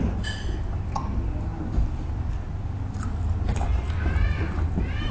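Close-up mouth sounds of a person eating rice and fish by hand: wet chewing and lip-smacking clicks over a steady low hum. Near the end, two short high-pitched animal calls that rise and fall.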